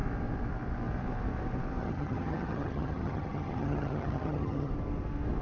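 Motorcycle engine running at road speed under heavy wind rush on a helmet-mounted microphone, with a faint engine tone that slowly sinks in pitch and a lower steady tone coming in about two-thirds of the way through.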